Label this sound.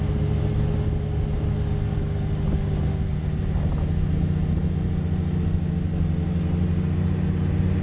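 motorcycle engine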